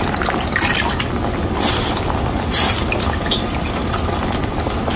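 A pot of broth simmering, with scattered small pops and ticks of bubbles over a faint steady hiss.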